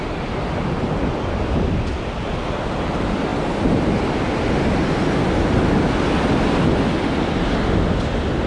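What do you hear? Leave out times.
Small waves breaking and washing up a sandy beach in a steady hiss and rumble, with wind buffeting the microphone.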